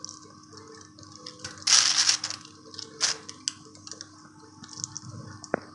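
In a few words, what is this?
plastic bag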